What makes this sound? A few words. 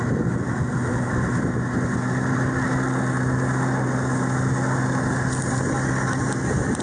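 jet ski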